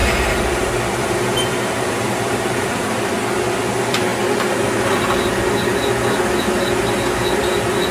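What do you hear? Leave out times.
Steady hum from a powered-up Haas Mini Mill CNC vertical machining centre with its spindle stopped.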